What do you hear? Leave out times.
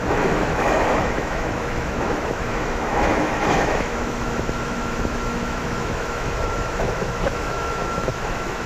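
Running noise of a JR Kyushu 811 series electric train in motion, heard from on board: a steady rumble with a thin steady whine.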